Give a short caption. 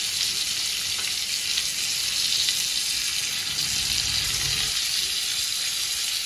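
Coconut-flour-coated crayfish frying in hot oil in a pan: a steady sizzle throughout.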